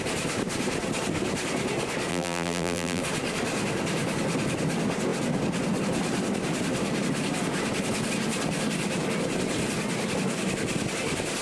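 Train running, heard from aboard an open passenger wagon hauled by a small steam tank locomotive: a steady rumble of wheels on the rails with faint clicks.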